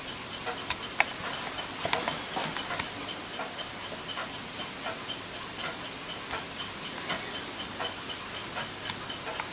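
Winterhalder & Hofmeier drop-dial regulator wall clock's deadbeat fusee movement ticking faintly and steadily as the pendulum swings.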